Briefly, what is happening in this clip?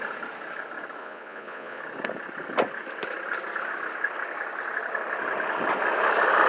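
A 1997 Mercedes-Benz E300's OM606 3.0-litre inline-six diesel idling steadily just after a cold start.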